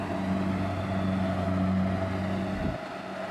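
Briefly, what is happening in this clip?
Kubota DC70 Plus combine harvester's diesel engine running.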